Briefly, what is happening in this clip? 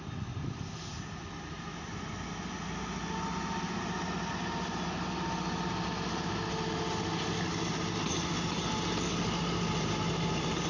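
Diesel-electric passenger locomotive, Alsthom 4107 re-engined with a Caterpillar diesel, approaching and passing close by with its engine running.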